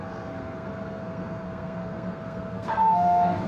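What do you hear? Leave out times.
Hong Kong MTR M-Train running and braking, heard from inside the car: a steady whine over the running rumble.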